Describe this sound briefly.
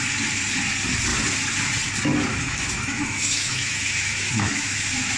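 Water sloshing and dripping as hands wash squid in a steel tray of water and lift them into a plastic tub, over a steady watery hiss.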